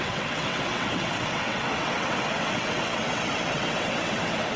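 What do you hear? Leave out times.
Steady jet noise of a Boeing 737-800's turbofan engines at idle on the apron: an even rushing hiss with a faint high whine.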